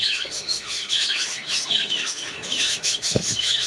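Budgerigars chattering with rapid, continuous chirps. A single sharp knock comes about three and a half seconds in.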